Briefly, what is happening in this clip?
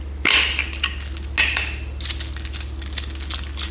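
Hard plastic clicks and snaps from a bow-shaped plastic makeup case being pried open by hand.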